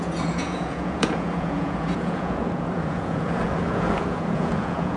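Steady background hum and hiss, with one sharp click about a second in that fits wooden chopsticks being set down on a wooden cutting board.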